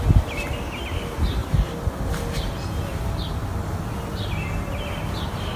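Harbor Breeze 52-inch ceiling fan running steadily with a low rumble of motor and moving air. Small birds chirp briefly several times in the background.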